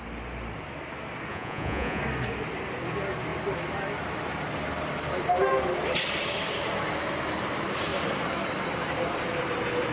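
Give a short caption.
Fire trucks rolling past in a parade, their engines running under steady crowd and street noise.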